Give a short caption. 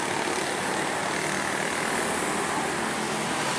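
Steady road traffic: cars, trucks and motorcycles passing, a continuous wash of engine and tyre noise.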